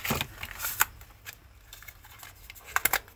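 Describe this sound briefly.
Cardboard packaging being handled by hand.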